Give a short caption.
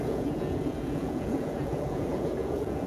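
A local passenger train running at speed, heard from inside the coach: a steady, loud rumble of the wheels and running gear.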